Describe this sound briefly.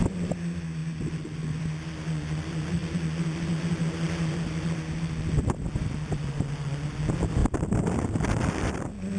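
Motors and propellers of a scratch-built tricopter humming steadily in flight, recorded from the onboard camera.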